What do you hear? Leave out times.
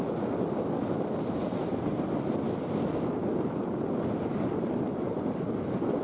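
Wind buffeting the microphone: a steady, heavy rushing noise with no other distinct sound over it.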